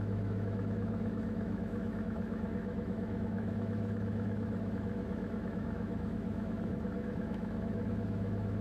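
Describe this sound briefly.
A small bunker tanker's diesel engine running steadily underway, heard on board as an unbroken low drone.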